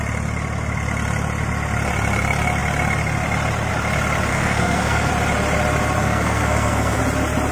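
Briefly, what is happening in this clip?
Eicher 380 40 HP diesel tractor running steadily under load as it drives a rotavator through a flooded, muddy paddy field. It is loudest as it passes close.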